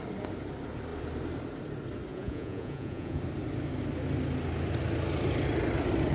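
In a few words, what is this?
car engine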